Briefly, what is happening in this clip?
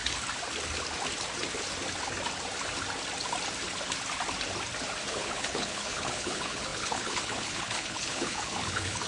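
Small waterfall.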